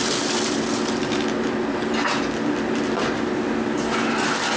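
Cardboard shipping carton and foam packing peanuts being handled as a boxed model is lifted out: soft rustling with two light knocks, over a steady low hum.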